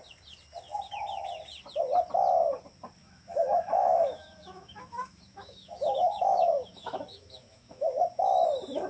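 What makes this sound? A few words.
dove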